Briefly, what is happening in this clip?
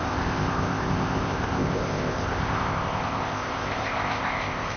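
Wind and road noise while riding a bicycle along a road, with the engines of passing cars rising and falling in pitch.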